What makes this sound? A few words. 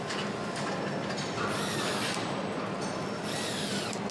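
electric screwdriver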